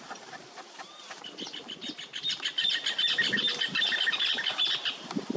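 A wild bird calling in a rapid chattering run of short, high notes for about two and a half seconds, starting near the middle, after a few faint softer notes.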